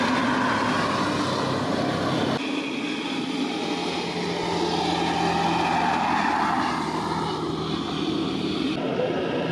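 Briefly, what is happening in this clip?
Jet airliner engines running at a distance: a steady rushing noise whose pitch bands slowly sweep up and down. It changes abruptly a few times.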